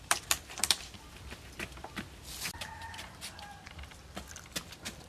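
An empty plastic water bottle clicking and crackling as a baby monkey grabs and pushes it across a foam play mat. A quick cluster of sharp clicks comes in the first second, then scattered lighter taps. A faint thin squeak sounds about three seconds in.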